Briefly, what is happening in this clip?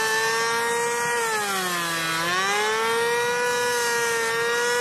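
Power tool working wood, its motor whine dipping in pitch and recovering again and again as it is loaded.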